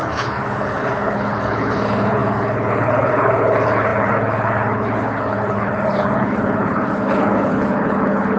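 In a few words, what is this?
airplane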